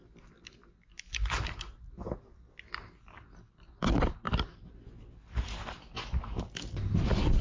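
Footsteps crunching through dry leaf litter and twigs, uneven steps with two louder crunches about four seconds in, turning into denser rustling near the end.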